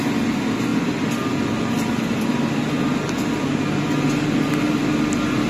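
Machinery of a PET bottle flake washing line running: a steady hum with the rushing air of a centrifugal blower, and a few faint ticks.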